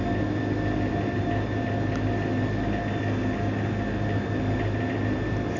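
Steady low mechanical hum with faint steady tones above it, unchanging throughout, and one faint click about halfway through. The hand sprinkling cheese makes no plain sound of its own.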